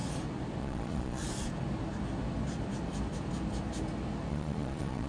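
Pen scratching on paper as small glyphs are drawn: two longer strokes in the first two seconds, then a quick run of about seven short strokes around three to four seconds in, and a single tick near the end. A steady low room rumble runs underneath.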